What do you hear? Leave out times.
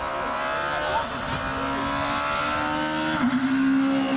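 Škoda Fabia S2000 rally car's engine pulling hard.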